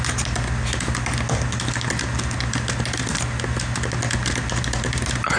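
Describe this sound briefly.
Typing on an Apple MacBook's laptop keyboard: irregular runs of light key clicks with short pauses between them, over a low steady hum.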